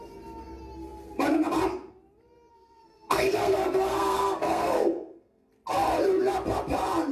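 A man's voice preaching loudly through a microphone and PA: a drawn-out, slowly falling call, then three loud bursts of speech with short pauses between them.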